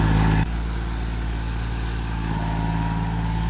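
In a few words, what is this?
tractor engine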